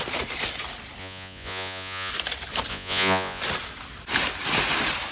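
Leaves and stems rustling and crackling softly as taro plants are handled and picked by hand, with a louder rustle about two-thirds in. A thin, high, steady tone sounds until then.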